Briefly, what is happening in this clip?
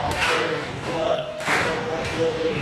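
A young man rapping into a handheld microphone over a steady beat.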